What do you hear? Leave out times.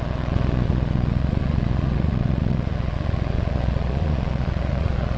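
Pacific surf breaking and washing up a sandy beach in a steady wash of noise.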